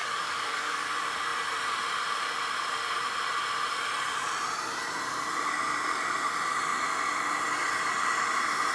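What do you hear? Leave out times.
SuperFlow SF-1020 flow bench's commercial fans running, pushing air through the exhaust port of a 12-valve Cummins cylinder head: a loud, steady rush of air and fan noise.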